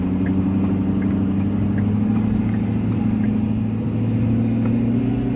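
Engine and road noise of a vehicle driving slowly on a snow-packed road, heard inside the cab: a steady low drone that rises slightly in pitch and eases back.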